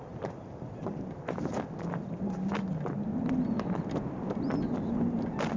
Patmos, Vagia, Griechenland - Fahne im Wind
Patmos, Greece